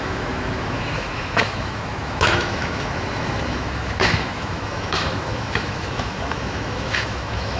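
A basketball shot landing: a couple of knocks against the hoop, then the ball bouncing on brick paving. The loudest bounce comes about four seconds in, followed by a few smaller single bounces.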